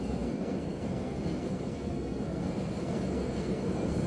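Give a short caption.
Subway train running on the elevated steel structure overhead.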